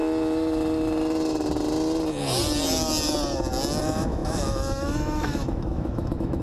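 Off-road vehicle's engine running hard over sand. It holds steady high revs, drops off about two seconds in, then revs up and down. Wind rushes over the microphone.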